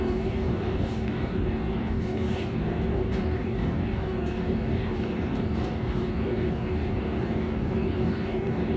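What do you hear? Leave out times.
A steady mechanical hum with two constant tones, like a fan or appliance running.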